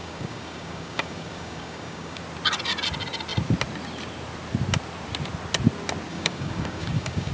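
Wild turkey tom gobbling once, a quick, rattling call about two and a half seconds in. Scattered low thumps and sharp clicks follow.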